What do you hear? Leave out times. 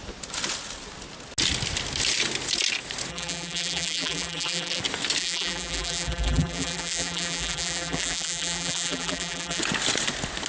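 Bundles of dry grass stalks rustling and crackling as they are handled and pushed into place.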